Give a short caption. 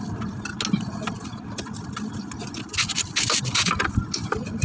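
Socket wrench working the bolts of a Honda Vario 125 scooter's CVT cover: irregular metallic clicks and clinks in short runs as the tool is fitted and turned on the bolts.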